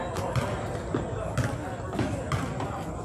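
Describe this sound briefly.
Basketball being dribbled on a hardwood-style gym floor, about five sharp bounces at uneven spacing, ringing in the large hall.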